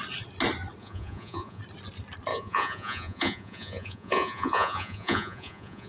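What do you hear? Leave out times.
Wooden spoon stirring shredded cabbage and minced meat in a steel pot: soft scraping, rustling strokes, with three sharp knocks of the spoon against the pot. A steady high-pitched whine runs underneath.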